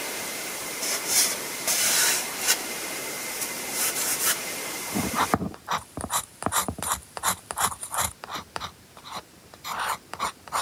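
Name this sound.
pen on paper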